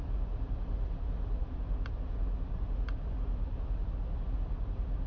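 Semi truck's diesel engine idling, a steady low rumble heard inside the cab, with two faint ticks about two and three seconds in as the logbook touchscreen is tapped.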